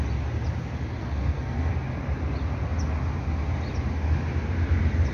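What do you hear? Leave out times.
Steady low outdoor rumble with a constant hiss, with a few faint, short high chirps scattered through it.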